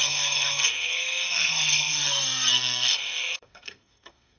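Small rotary tool spinning a wire brush against a battery pack's balance-lead tab: a steady motor whine over a scratchy hiss, dipping in pitch each time the brush is pressed on. It cuts off abruptly about three and a half seconds in, followed by a few faint taps.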